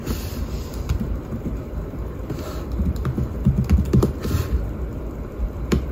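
Typing on a laptop keyboard: a run of irregular soft key clicks, with a few sharper, louder taps among them.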